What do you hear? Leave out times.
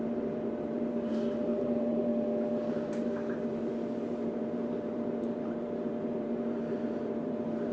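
Steady electrical hum made of several steady tones, from the bench power supply running the amplifier board.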